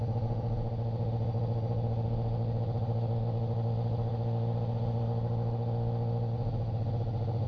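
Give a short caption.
BMW sport motorcycle engine running at a steady cruising speed on the highway, heard from the rider's seat over wind noise.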